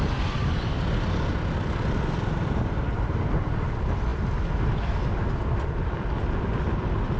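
Honda XRM 125 motorcycle ride at a steady speed: a constant rush of wind and road noise over the single-cylinder engine running.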